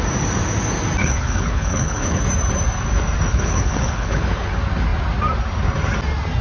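Steady low rumble of outdoor background noise, with a faint thin high whine over it for the first four seconds or so.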